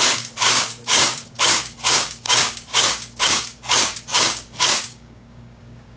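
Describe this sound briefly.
Echo 1 Wolverine AK-74 airsoft electric gun firing, its mechanical blowback bolt cycling with each shot.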